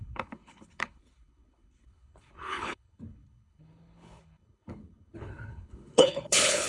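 Handling sounds of raw bacon-wrapped chicken drumsticks and a metal grill grate: a few short clicks and rustles and a brief rush of noise. Near the end, a loud click followed by a strong hiss that fades, from the gas grill's infrared burner.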